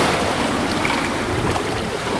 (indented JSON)
{
  "title": "Lystis beach, Viannos, Greece - waves on the rock",
  "date": "2017-09-03 11:18:00",
  "description": "The recording was performed while I was on the water.",
  "latitude": "34.99",
  "longitude": "25.36",
  "altitude": "5",
  "timezone": "Europe/Athens"
}